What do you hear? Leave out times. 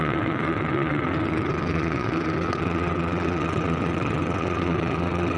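Vehicle engine running steadily as it drives along a road, with a steady whine above the engine note.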